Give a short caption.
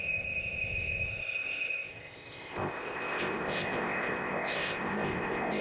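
Train sounds.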